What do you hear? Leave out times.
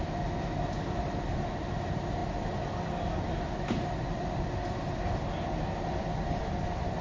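Bakery dough-sheeting machine running steadily, its motor, belts and rollers making a dense mechanical rumble with a steady hum.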